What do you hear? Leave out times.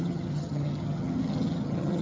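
Two-wheel-drive mud buggy's engine running hard through open exhaust headers, revving up and down the whole time as its tyres dig through mud and water.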